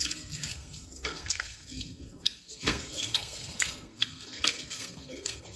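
Gloved hands peeling dried leaf wrapping off a sticky leaf-wrapped braised pork parcel: irregular small crackles, clicks and wet squishing of leaf and meat, with plastic gloves rustling.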